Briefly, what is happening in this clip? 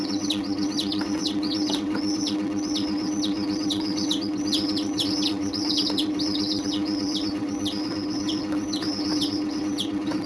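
Domestic chicks peeping.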